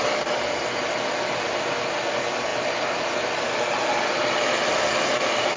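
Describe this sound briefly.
Handheld hair dryer blowing steadily onto a freshly painted MDF plaque to dry the paint.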